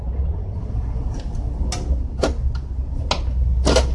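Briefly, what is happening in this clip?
Sharp clicks and clunks as the seat of a 1978 Honda CB400 Hondamatic motorcycle is unlatched and lifted off, a handful of separate knocks.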